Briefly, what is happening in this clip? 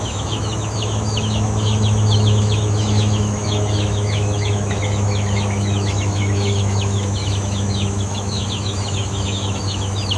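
Many chicks peeping in quick, continuous high chirps over a steady low hum.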